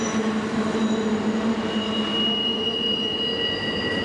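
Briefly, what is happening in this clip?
Double-stack intermodal container cars of a freight train rolling across a steel trestle bridge: a steady rumble of wheels on rail, with long shrill wheel squeals that come and go at several different pitches.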